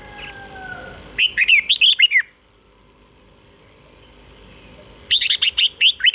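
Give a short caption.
Red-whiskered bulbul singing in bursts of quick, sharply gliding notes.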